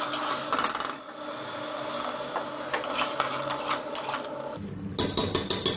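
A metal spoon scraping and clinking against the sides of an aluminium pressure-cooker pot while stirring chicken and taro root frying in masala. The clinks are scattered at first, with a quick run of them from about four and a half seconds in.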